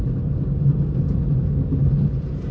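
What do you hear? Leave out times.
Car driving along a road: a steady low rumble of engine and tyres with an even hum.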